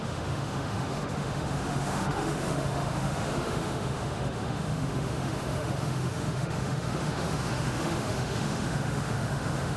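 Steady street traffic noise, a continuous rumble of passing vehicles that swells slightly about one and a half seconds in.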